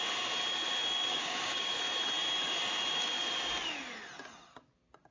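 Electric hand mixer running steadily, its twin beaters whipping thick cream and condensed milk in a glass bowl, with a steady high motor whine. Near the end it is switched off and the whine falls in pitch as the motor spins down, followed by a few faint clicks.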